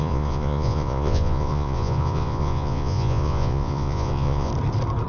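Inside a moving car's cabin on a wet highway: a steady, loud rumble of engine and tyres on the wet road, with a faint steady whine and a few light ticks.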